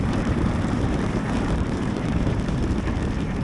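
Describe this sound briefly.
Steady wind noise on the microphone mixed with the low rumble of mountain-bike tyres rolling downhill.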